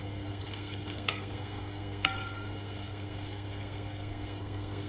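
Wooden spatula stirring cubed potatoes in a sizzling metal wok, with two sharp knocks of the spatula against the wok about one and two seconds in, the second leaving a short metallic ring.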